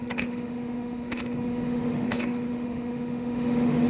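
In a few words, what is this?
mattock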